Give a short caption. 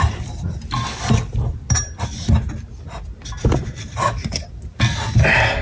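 Metal parts and hand tools clinking and knocking against a 4L60E transmission clutch drum during assembly, in irregular single knocks.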